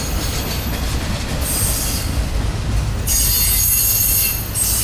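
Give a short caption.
Freight train cars rolling past with a steady heavy rumble, and wheels squealing in short high-pitched squeals now and then.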